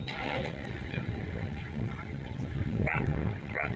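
A man's voice saying "ja, ja" and, near the end, "ja" again, over a steady low rumble.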